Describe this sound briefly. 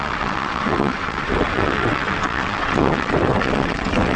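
Mountain bike descending fast on a dirt and gravel track: wind buffeting the microphone, tyres crunching and the bike rattling over bumps.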